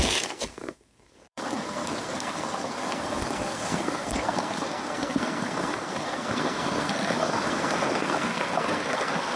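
Small forest brook running over stones: a steady, faint rush of water that starts after a brief silent cut about one and a half seconds in. Before the cut there are a few knocks.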